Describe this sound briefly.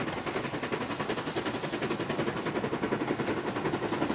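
GWR 5600 class 0-6-2 tank locomotive No. 5643 hauling a train of coaches under steam toward the listener.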